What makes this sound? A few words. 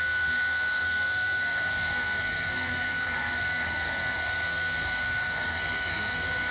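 jet engine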